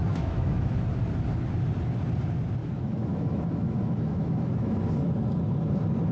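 Steady cabin noise inside a Boeing 777-300ER airliner in cruise: an even, low rumble of the jet engines and rushing air.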